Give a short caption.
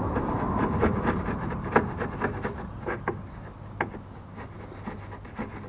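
Hand-pushed wood chisel paring out a notch in a wooden stringer.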